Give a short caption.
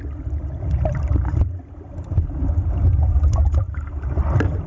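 Muffled low rumble of water moving over an underwater camera's microphone, rising and falling, with a gurgling swish now and then as the camera is moved through the water.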